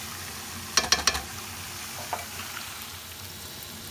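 Cooked beef chunks sizzling as they are fried in mustard oil in a steel pot and stirred with a spatula. There are a few sharp clacks of the spatula against the pot about a second in, and another a second later.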